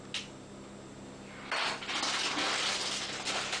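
A spoon knocking and scraping in a glass mixing bowl as egg replacer is added: a light click about a third of a second in, then a sharp knock a little before halfway, followed by continuous clattering and scraping.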